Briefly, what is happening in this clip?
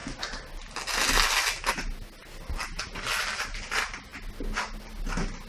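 Cats scrambling and clawing on a carpeted cat tree while they wrestle, giving bursts of scratching and rustling.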